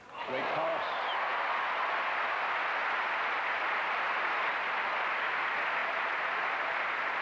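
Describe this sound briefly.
Tennis rally on a grass court.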